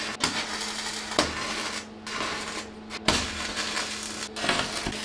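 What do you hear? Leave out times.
Stick (electrode) arc welding crackling and sputtering as steel blades are tack-welded onto a snowblower auger. The arc comes in several stretches broken by short pauses, over a steady hum.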